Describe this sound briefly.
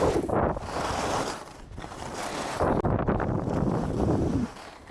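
Skis carving and scraping across groomed snow in a run of turns, each turn a surge of hissing scrape, with wind buffeting the action camera's microphone.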